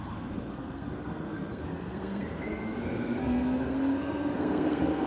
Sound effects > Vehicles
Tram's sound 8
field-recording, city